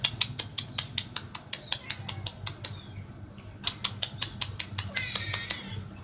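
A kitten meows once, a short call about five seconds in. Before that come two runs of rapid sharp ticks, about six a second, which are the loudest sound, over a low steady hum.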